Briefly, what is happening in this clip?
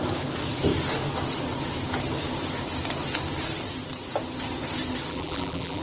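Sliced onions, garlic and curry leaves sizzling faintly in oil in a nonstick wok, sautéing on low to medium heat, while a spatula stirs them with a few light scrapes and taps against the pan.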